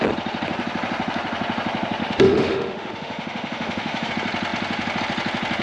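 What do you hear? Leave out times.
Portable band sawmill's small gas engine idling with a steady, rapid putter.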